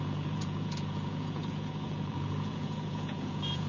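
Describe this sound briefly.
Heavy machine's engine running steadily, its low hum shifting in strength now and then.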